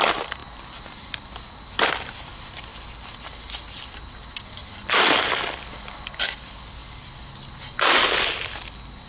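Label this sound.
shovel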